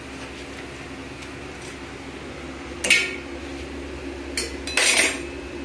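A metal pan and utensils clattering on a gas stove: one sharp clank about two and a half seconds in, then a short run of clatters around four and a half seconds in, over a steady fan hum.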